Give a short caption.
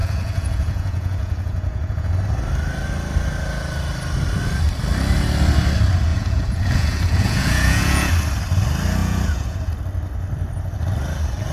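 1987 Honda VT250 Spada's 250 cc V-twin on its stock exhaust, ridden by: the engine pitch rises and falls again and again as the rider accelerates, changes gear and slows.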